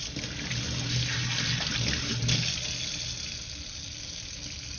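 Water running steadily from a kitchen tap into the sink, with the splashes of cupped hands washing a face under it.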